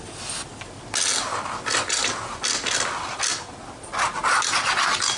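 A nearly empty bottle of liquid craft glue being squeezed, its tip drawn across patterned paper, making irregular short scratchy bursts.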